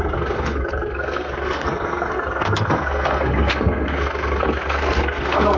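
Ambulance van's engine running and road noise heard from inside the cab while driving, with a few sharp clicks around the middle.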